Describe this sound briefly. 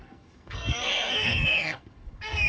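Warthog squealing in distress, over and over, as a lioness holds it by the throat.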